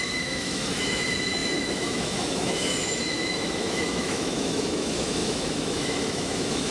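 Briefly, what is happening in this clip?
Train moving through the station: a continuous rumble of wheels on rail, with short high-pitched wheel squeals that come and go.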